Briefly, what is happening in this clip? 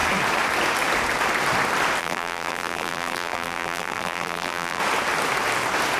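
Large audience applauding steadily and at length.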